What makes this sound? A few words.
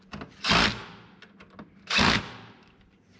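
impact driver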